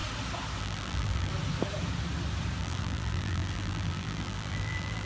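A pickup truck's engine running as it drives slowly past and away across the parking lot: a low rumble that swells about a second in and holds.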